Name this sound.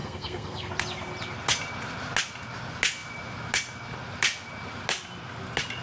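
mattock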